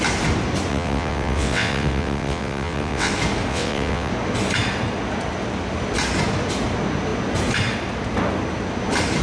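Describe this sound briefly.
Automatic tobacco pouch packing machine running.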